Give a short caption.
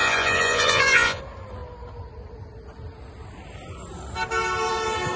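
Electric unicycle passing close.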